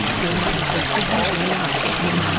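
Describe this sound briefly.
Steady flowing-water sound like a stream or trickle, an even rushing hiss that runs without a break.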